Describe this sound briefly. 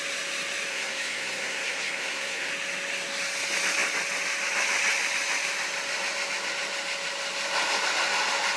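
Dyson vacuum cleaner running steadily with a constant whine over a rush of air, its suction powering a LEGO vacuum engine.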